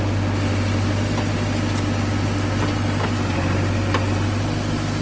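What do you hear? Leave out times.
Diesel engine of a JCB 3DX backhoe loader running steadily, a low even hum heard close to the machine.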